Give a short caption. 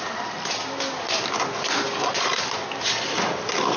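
Metal balls clicking against each other and knocking on a wooden tabletop as they are handled, a quick irregular run of sharp clicks.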